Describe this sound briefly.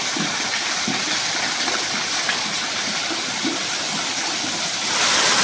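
Steady rush of flowing mountain stream water.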